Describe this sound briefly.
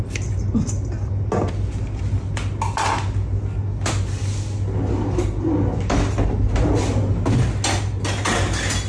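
Irregular clinks and knocks of metal cookware and utensils being handled, over a low steady hum.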